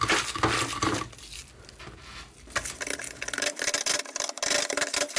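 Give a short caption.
Hands squeezing and kneading a crumbly, airy slime: dense wet crackling and popping as the slime is pressed and pulled apart.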